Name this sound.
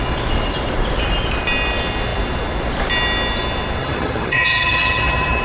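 chime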